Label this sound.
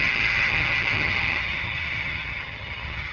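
wind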